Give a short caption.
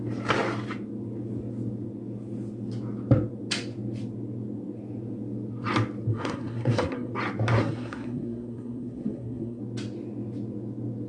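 A spoon scraping and knocking against a plastic mixing bowl in short spells as batter is spooned into paper muffin cups, over a steady low hum.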